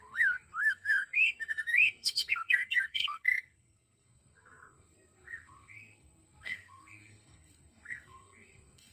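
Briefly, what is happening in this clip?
White-rumped shama singing.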